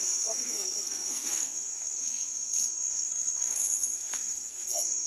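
Steady high-pitched chirring of insects, with a few faint clicks in the second half from a knife cutting ripe banana hands off the stalk.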